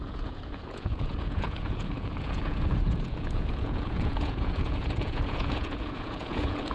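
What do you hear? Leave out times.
Mountain bike riding along a road: wind buffeting the helmet camera's microphone over the rolling noise of the tyres, with a steady crackle of small ticks.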